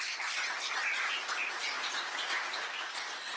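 Congregation applauding, a dense steady clapping with a little laughter near the start, easing off slightly toward the end.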